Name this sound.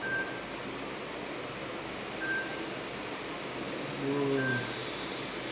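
background noise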